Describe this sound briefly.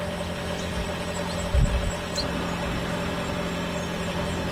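Steady low hum of vehicle engines idling.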